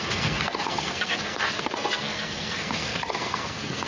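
Tennis stadium crowd murmuring between points, with scattered short sharp taps.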